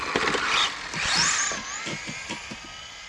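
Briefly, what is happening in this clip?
Radio-controlled Tamiya TT-02 touring car's electric motor and drivetrain whining.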